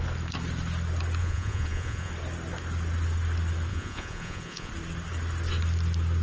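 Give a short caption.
Insects, likely cicadas or katydids, droning steadily on one high tone, over a low steady hum.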